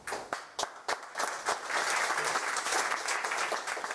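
Audience applauding: a few scattered claps that build within about two seconds into dense, steady applause.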